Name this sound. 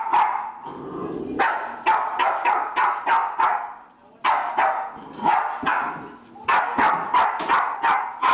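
dog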